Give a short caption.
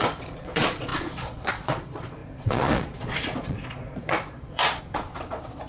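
A metal trading-card tin and its cardboard box being handled on a glass counter: the tin is slid out of the box, set down and its lid lifted off, giving irregular clicks, taps and knocks, a few of them sharper and louder.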